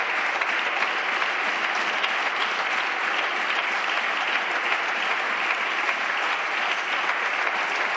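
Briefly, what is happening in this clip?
Sustained applause from a chamber full of parliamentary deputies clapping.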